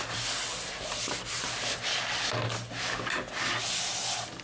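A hand rubbing and smoothing across a sketchbook's paper page to press it flat. The rustling runs throughout, with a few short soft knocks.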